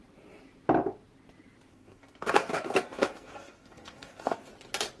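A single thump about half a second in, then wrapping paper crinkling and tearing in quick bursts as a small gift-wrapped box is opened by hand.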